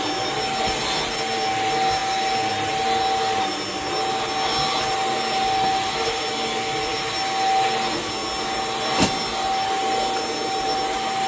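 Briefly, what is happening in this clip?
Vacuum cleaner running steadily while its floor head is pushed over carpet and rugs: an even motor whine with a constant tone.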